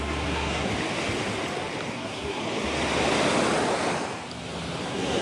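Small surf waves breaking and washing up over sand, with wind rumbling on the microphone. The wash swells about three seconds in and eases off briefly near the end.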